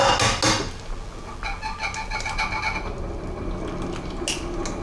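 An egg knocked three times in quick succession, about a quarter second apart, to crack its shell, then one more short crack near the end as the shell is pulled open over the frying pan.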